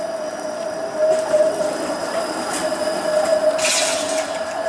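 Flexity Outlook streetcar rolling slowly round a tight loop curve, its wheels squealing on the rails in one steady, unbroken tone over the rumble of the car. A short hiss sounds about four seconds in.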